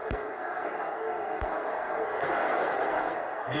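Ballpark crowd murmur heard through a TV's speaker, with two short sharp clicks about a second and a half apart near the start.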